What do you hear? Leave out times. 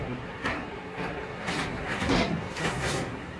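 Croma 1.5-ton window air conditioner's casing scraping and knocking against the wall opening as it is pushed into place, in several short scrapes.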